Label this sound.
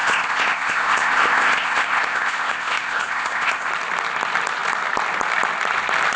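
audience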